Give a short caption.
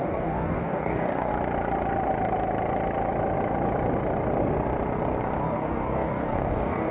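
Sodi RT8 kart's four-stroke engine running hard on a flying lap, heard from onboard.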